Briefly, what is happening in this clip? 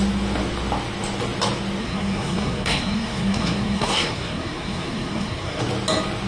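Urad dal vadai frying in hot oil in a metal kadai, a steady sizzle, with a few sharp clicks as a metal skewer knocks against the pan while turning them.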